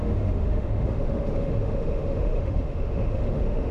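Motorcycle cruising at steady road speed, heard from the bike itself: an even engine drone over steady wind and road noise.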